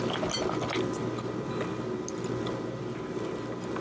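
Wire whisk beating thick flour batter in a glass bowl: a soft, wet squishing, with a few light clicks in the first second.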